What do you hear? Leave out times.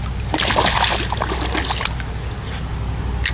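A hooked bass thrashing and splashing at the water's surface beside a kayak.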